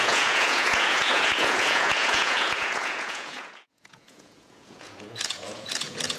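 Audience applauding, fading and cutting off about three and a half seconds in. After that, a few camera shutter clicks.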